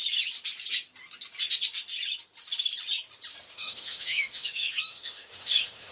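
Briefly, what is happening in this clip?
A breeding colony of budgerigars chattering and chirping continuously, a dense mix of many short high calls and warbles, with wing flutters now and then as birds fly about.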